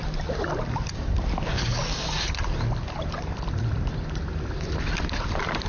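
Creek water splashing and sloshing, with a couple of sharp clicks, the loudest about a second in and another about two and a half seconds in.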